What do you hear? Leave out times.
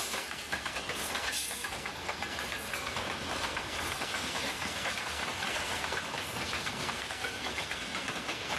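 Freight train wagons, hoppers and log-loaded timber flatcars, rolling steadily past close by: steel wheels clacking over rail joints in an uneven run of clicks over a continuous rush of rolling noise.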